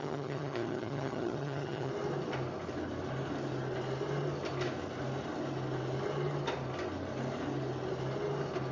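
Coal forge's blower running steadily with a low, slightly wavering hum, feeding air to the fire while a steel pipe heats in it. A few faint clicks sound over it.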